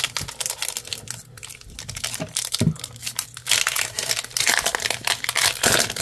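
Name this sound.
card pack wrapper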